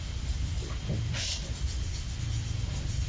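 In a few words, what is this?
makeup brush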